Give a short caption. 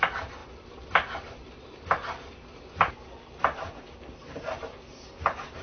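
Kitchen knife chopping through vegetables onto a cutting board.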